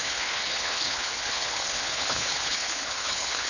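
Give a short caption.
Red amaranth greens (lal bhaji) frying in a metal pan, a steady sizzle.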